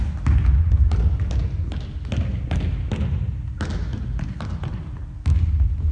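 Soccer ball being juggled: repeated soft kicks and taps of the ball off foot and knee, irregular at about two or three a second, with the ball dropping and bouncing on a wooden gym floor.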